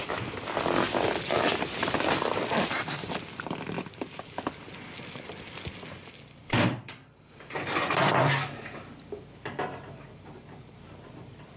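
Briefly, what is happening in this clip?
Hand tools and a thin steel sheet handled on a wooden workbench: scraping, rubbing and light knocks as the sheet is marked out with dividers and a square.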